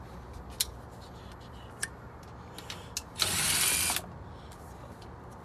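Cordless drill spinning out a bolt on a refrigeration filter-drier shell cover, in one burst of under a second about three and a half seconds in, over a steady low machinery hum.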